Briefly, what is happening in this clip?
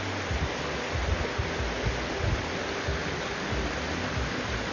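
Shallow mountain creek running over mossy rocks in small riffles: a steady rush of water.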